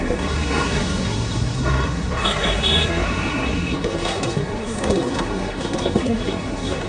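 City street traffic heard from inside an office through its window: a steady low rumble of passing cars, with a horn sounding for about three seconds near the middle.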